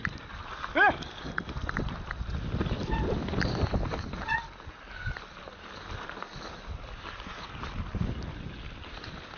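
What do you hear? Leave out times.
Mountain bike riding down a rough dirt singletrack: a continuous low tyre rumble with frequent sharp rattles and knocks from the bike, and wind on the microphone.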